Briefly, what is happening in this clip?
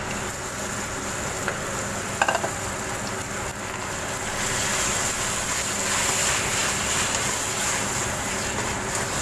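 Marinated chicken pieces sizzling in hot oil with sliced onions in a wok while a wooden spatula stirs them.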